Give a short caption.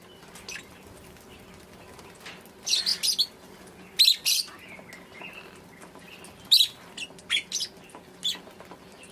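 A flock of lovebirds calling with shrill, high-pitched chirps in short bursts.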